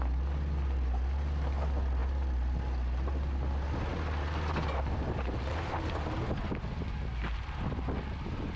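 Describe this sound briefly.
VW T3 Syncro van driving slowly over loose rock, its engine a steady low drone, with gravel crunching and crackling under the tyres.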